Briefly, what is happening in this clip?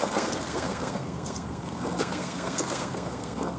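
Tugboat's diesel engine running with a steady low hum over water lapping and splashing, with a few sharp clicks.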